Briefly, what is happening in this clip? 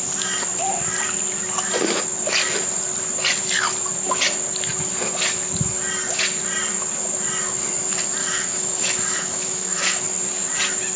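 Small terrier dog paddling in a swimming pool, with faint, scattered splashes and clicks. Under it runs a steady high-pitched drone and a low steady hum, and there are occasional short chirps.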